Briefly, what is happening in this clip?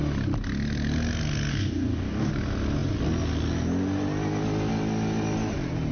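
Quad (ATV) engine heard from the rider's seat, revving up and falling back again and again as the rider throttles on and off along a dirt trail, over a constant rush of noise.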